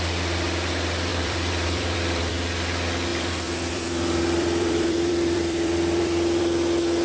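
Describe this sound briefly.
RV-4 light aircraft's piston engine and propeller droning steadily in cruise flight, heard inside the cockpit.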